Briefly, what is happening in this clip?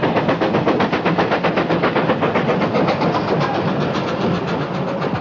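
Steam locomotive working hard, its exhaust beating in a fast, even rhythm.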